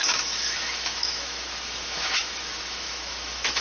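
A few sharp clicks and light knocks as a vinyl record is lifted off a turntable platter. The loudest comes about a quarter of a second in, another a little after two seconds, and a quick double click near the end, over a faint steady hum.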